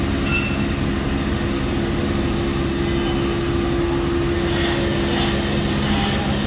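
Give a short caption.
Steady low hum of workshop machinery.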